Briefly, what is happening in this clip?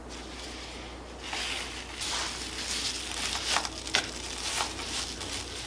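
Thin plastic crinkling as hands in disposable plastic gloves handle raw pork belly slices, mochi and pea shoots on a cutting board.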